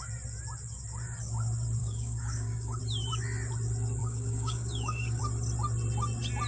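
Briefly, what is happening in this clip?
Outdoor night ambience: a steady high-pitched drone and a low steady hum under many short chirping calls.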